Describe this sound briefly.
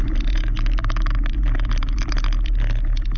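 Mountain bike rolling over a gravel trail: many small crunches and clicks from the tyres on loose gravel and the bike rattling over bumps, over a steady low rumble.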